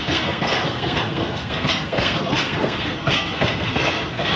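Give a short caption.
Train wagons rolling past close by: a steady steel-wheel rumble with frequent sharp clacks as the wheels cross rail joints.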